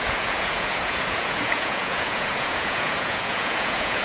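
Steady, even rush of a shallow, rocky stream running over riffles.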